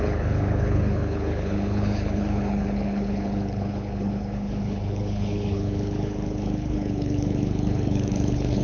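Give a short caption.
Walk-behind gas lawn mower running steadily while cutting grass. Its engine note holds one pitch, with the loudness rising and falling gently as the mower moves nearer and farther across the lawn.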